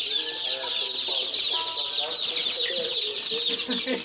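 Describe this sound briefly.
A large brood of day-old chicks peeping all at once: a dense, continuous chorus of high, short peeps.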